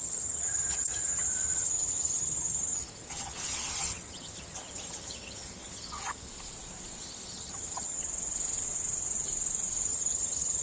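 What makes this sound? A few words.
insects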